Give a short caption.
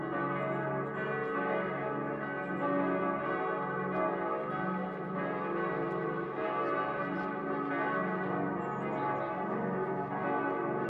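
Salzburg Cathedral's bells ringing in full peal: many large swinging bells clanging together in a dense, overlapping, continuous ring.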